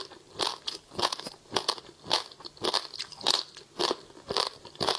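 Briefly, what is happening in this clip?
Chewing and biting frozen passion fruit pulp, ice set with the fruit's seeds, giving a run of sharp crunches in quick succession, picked up close by a clip-on microphone.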